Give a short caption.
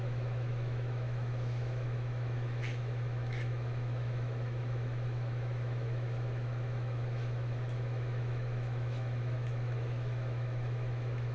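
A steady low hum runs throughout.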